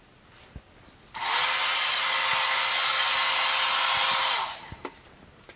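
Handheld blow dryer on its cool setting, switched on for about three seconds and blowing steadily, with a motor whine that rises as it spins up and falls as it is switched off. A few light knocks come before and after.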